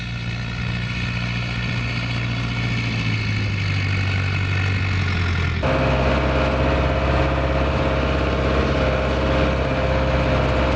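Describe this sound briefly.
International 844S tractor's diesel engine running steadily under load while pulling a harrow through the soil.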